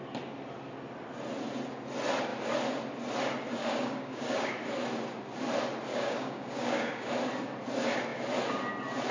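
Plate-loaded leg press sled sliding back and forth on its rails in steady, even strokes, a run of rubbing swishes about two and a half a second that starts about a second in, over a steady low hum.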